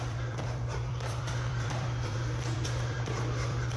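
Steady low hum of room background, with faint scattered light taps of bare feet stepping on a gym mat during shadow boxing.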